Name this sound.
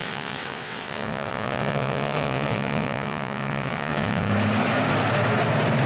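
engine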